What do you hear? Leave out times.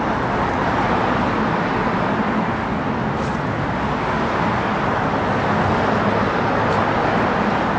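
City street traffic: cars passing by with a steady rush of tyre and engine noise that swells and fades.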